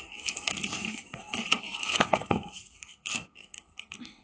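Light clicks and knocks of hard plastic tubs being handled on a store shelf, busiest about two seconds in, over a faint murmur of voices.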